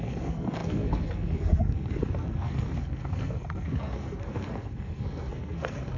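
Wind rumbling on the microphone, with a stronger gust about a second in, over small choppy waves lapping and slapping against a Hobie Outback kayak's plastic hull.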